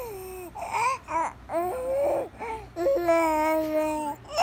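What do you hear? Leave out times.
An infant cooing and babbling in a string of drawn-out, high-pitched vocal sounds with wavering pitch, separated by short pauses.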